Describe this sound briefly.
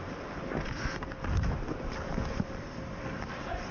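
Ice hockey skates scraping and carving the ice during play around the goal, with a few sharp knocks among the steady scraping.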